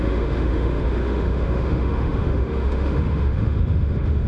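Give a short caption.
Small motorcycle engine running steadily at a cruising pace, with wind rumbling on the microphone.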